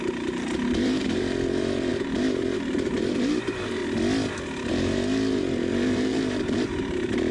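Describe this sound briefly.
KTM 300XC two-stroke dirt bike engine under way.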